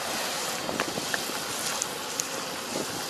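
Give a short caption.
Wind buffeting the microphone in gusts, with a vehicle engine running underneath.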